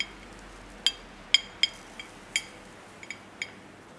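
A metal spoon clinking against a ceramic plate as quinoa is spooned onto it: about ten light, irregular taps, each with a short bright ring.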